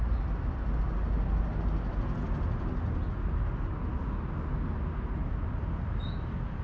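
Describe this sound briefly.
City street ambience: steady traffic rumble.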